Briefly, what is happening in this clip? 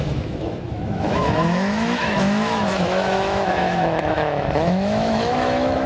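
Fifth-generation Honda Civic hatchback's engine revving up and down again and again as the car is thrown through tight turns, with tyres squealing on the asphalt.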